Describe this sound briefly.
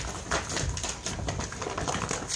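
Irregular quick taps, thumps and scuffles of a dog scrambling after a flirt pole lure across the floor, with a person stepping about as they swing it.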